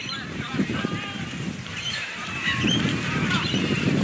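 Scattered shouts and calls from players and people on the sideline across an open field, with wind buffeting the microphone.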